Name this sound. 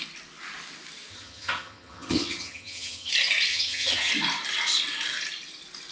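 pouring liquid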